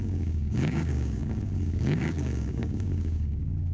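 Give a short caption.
Motorhome engine idling through a newly fitted exhaust (2.5-inch pipe into the muffler, 3-inch tailpipe), heard at the tailpipe with a throaty note.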